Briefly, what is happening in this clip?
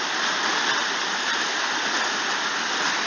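River water rushing over rocks in shallow rapids, a steady rush.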